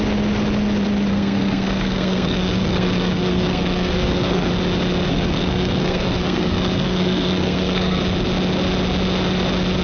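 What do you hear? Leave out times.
Kawasaki Ninja 1000's inline-four engine running at a steady highway cruise under a loud rush of wind on the microphone.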